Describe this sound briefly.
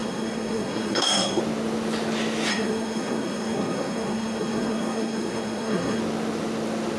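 Kitchen utensils knocking and clinking against stainless steel pots while a pot is stirred.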